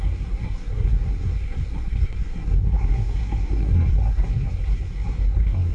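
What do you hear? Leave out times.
Single outboard motor running steadily on a center-console boat trolling with lines out, with water rushing through the wake. A dense, steady low rumble dominates throughout.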